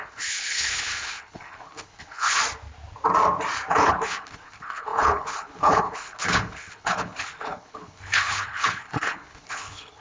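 Tailor's shears snipping through stiff brown pattern paper in an irregular run of short, crisp cuts, with a brief rustle of the paper being handled about half a second in.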